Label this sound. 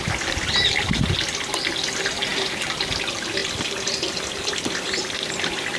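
bird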